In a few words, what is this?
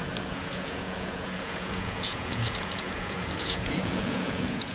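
socket wrench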